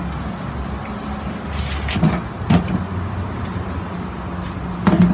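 Black plastic grid mounting board knocking and clattering against a plastic box as it is turned by hand: a couple of knocks about halfway through and a quick cluster of three near the end, over a low steady hum.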